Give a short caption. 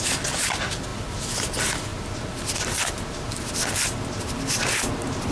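A pack of Magic.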